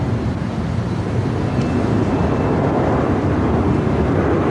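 Sukhoi Su-30 fighter's twin jet engines, a loud, steady noise as the jet banks through a display manoeuvre.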